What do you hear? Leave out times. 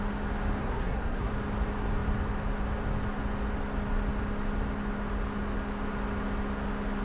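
Car driving steadily on the road, heard from a camera mounted on the edge of the hood: an even road and engine rumble with a constant low hum, the wind on the microphone held down by wind-reduction processing.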